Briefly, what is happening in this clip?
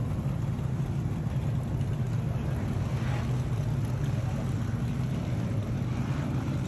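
A field of dirt-track modified race cars running around the track.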